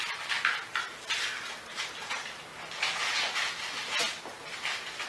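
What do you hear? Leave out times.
Kittens moving about in a plastic pet carrier: irregular rustling and scratching of claws on the plastic and the towel lining.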